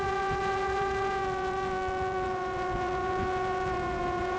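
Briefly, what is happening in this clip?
FPV quadcopter's electric motors and propellers whining, heard from the onboard camera.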